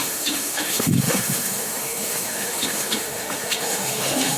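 An egg frying in oil in a metal wok, a faint steady sizzle with scattered small ticks and pops. A short low sound comes about a second in.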